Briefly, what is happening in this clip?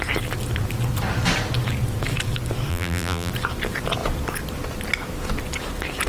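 Russian Blue cat eating soft canned pâté close up: wet chewing, smacking and mouth clicks, quick and irregular.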